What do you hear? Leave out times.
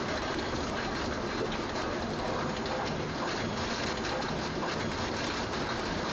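Steady rain falling outside a window, with drops pattering and ticking on a concrete ledge.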